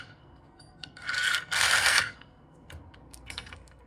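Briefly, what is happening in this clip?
Rotary telephone dial being pulled round and whirring back with a ratchety buzz, in two rounds.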